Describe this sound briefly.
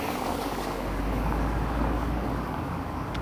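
Street traffic noise.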